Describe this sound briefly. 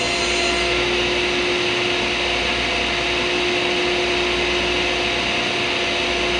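Table saw running steadily with a constant hum.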